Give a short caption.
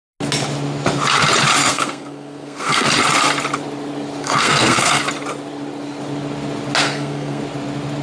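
Vintage 3 hp Briggs & Stratton flathead single-cylinder engine being pulled over several times in short bursts.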